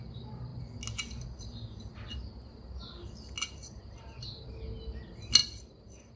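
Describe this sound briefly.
Small knife chopping garlic cloves.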